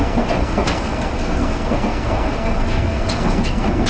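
Moving train heard from inside the passenger carriage: a steady low rumble of wheels on the track with occasional clicks, and a steady tone that comes in about halfway through.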